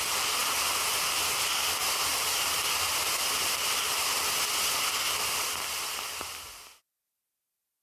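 Steady hiss and crackle of wax cylinder surface noise playing on an Edison-style phonograph, fading out about six and a half seconds in.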